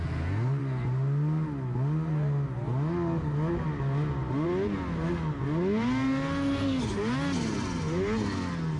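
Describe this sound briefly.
Snowmobile engine under throttle, its pitch rising and falling again and again as the throttle is worked, holding steady in between.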